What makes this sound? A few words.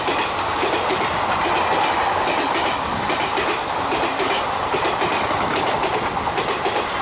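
train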